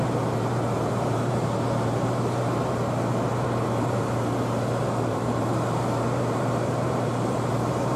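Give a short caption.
Light single-engine propeller aircraft on its takeoff run.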